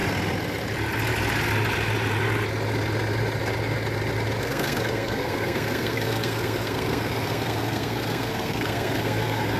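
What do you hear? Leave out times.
Diesel tractor engines running steadily with a low, even hum.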